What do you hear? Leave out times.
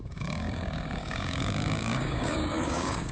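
Dirt bike engine revving up and down over and over, in rising and falling sweeps as the throttle is worked through the jumps.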